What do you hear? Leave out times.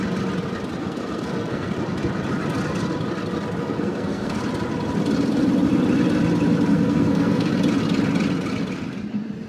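Dongfeng diesel locomotive engines running, heard through a train window, over a steady rumble of rail noise.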